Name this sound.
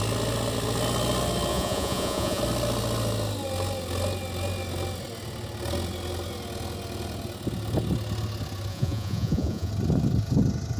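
backhoe loader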